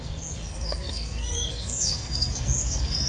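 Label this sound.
birds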